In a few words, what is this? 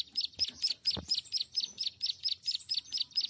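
prinia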